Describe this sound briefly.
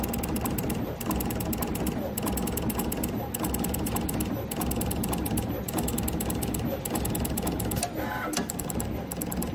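Automatic multi-nozzle PVC label dispensing machine running: a steady motor hum with frequent clicks as its gantry moves the dispensing heads over the mould.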